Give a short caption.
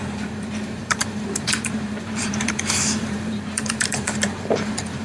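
Computer keyboard keys being typed in short, irregular bursts of clicks over a faint steady hum.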